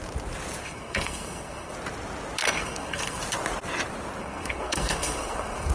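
Hand wire cutters working on old barbed wire on a fence post: a few separate sharp metallic clicks and snaps, the loudest about two and a half seconds in.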